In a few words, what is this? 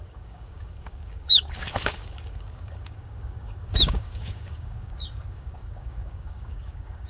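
jay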